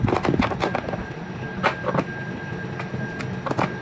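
Handling clicks and knocks of a power cord and its plug being moved about on a metal workbench, a scattering of sharp taps with the loudest about two seconds in.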